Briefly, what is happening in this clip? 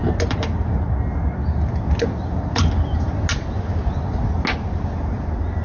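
A few sharp knocks and taps of bottles and jars being handled at a table.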